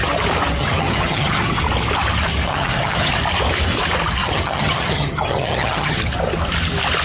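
Shallow water lapping and splashing at the shoreline around a wading person, over a steady low rumble.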